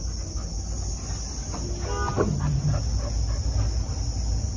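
Crickets chirping steadily. About two seconds in comes a brief voice-like sound that falls in pitch.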